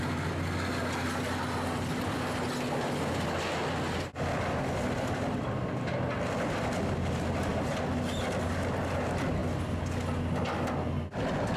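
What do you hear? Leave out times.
Caterpillar hydraulic excavator's diesel engine running steadily under load while its bucket tears at and crumples sheet-metal roofing, a continuous clatter and crunching of metal and debris.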